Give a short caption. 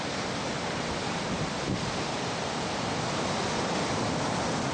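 Steady rush of ocean surf breaking on the beach, swelling and easing slowly, mixed with wind on the microphone.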